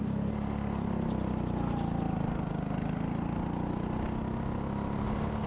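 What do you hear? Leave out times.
Go-kart engine running hard under the driver, its note rising and falling again and again as the kart speeds up on the straights and slows into the corners.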